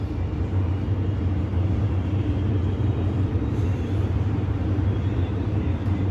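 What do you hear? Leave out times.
MTR M-train electric multiple unit running between stations, heard from inside the passenger car: a steady, loud low rumble of wheels, running gear and traction motors.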